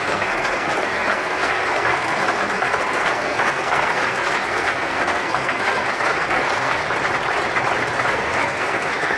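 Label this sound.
audience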